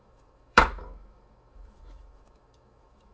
Sound effects > Objects / House appliances
FOODGware-Blue Snowball Microphone, CU Plate, Ceramic, Glass, Set Down, Pick Up Nicholas Judy TDC
A ceramic or glass plate setting down and picking up.
Blue-brand, Blue-Snowball, ceramic, foley, glass, pick-up, plate, set-down